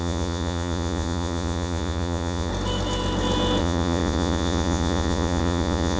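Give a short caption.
Snowcat engine running steadily under load as the cat climbs through the trees, a low even drone.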